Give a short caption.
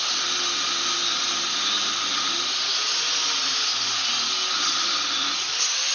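Small corded electric grinder cutting into the steel core of a transformer to free its copper coils. Its high whine sags in pitch each time the cut loads the motor and recovers when eased off, several times over.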